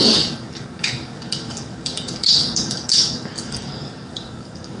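Cooked blue crab shell being cracked and picked apart by hand: a short softer noise at the start, then a run of sharp snaps and clicks of shell breaking, the loudest about two and a half seconds in.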